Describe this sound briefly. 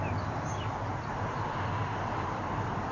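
Steady distant jet engine noise from a Boeing 777 at low thrust as it lines up on the runway, with small birds chirping faintly over it.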